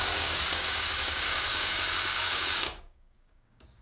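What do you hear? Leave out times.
Cordless one-handed reciprocating saw cutting through a log, running steadily with a high whine.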